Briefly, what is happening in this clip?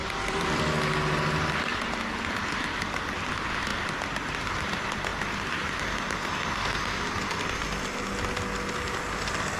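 HO scale model trains running on KATO Unitrack: a steady rolling rattle of small metal wheels with quick clicks over the rail joints, swelling as a pair of DD51 diesel models passes close by.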